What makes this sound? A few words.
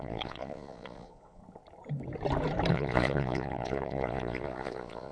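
scuba bubbles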